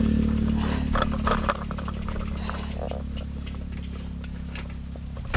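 A motor vehicle engine running with a steady low hum that eases down after about two seconds, with scattered clicks and rattles and a louder knock near the end.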